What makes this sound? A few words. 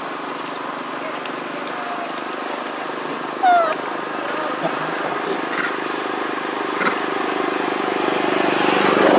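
vehicle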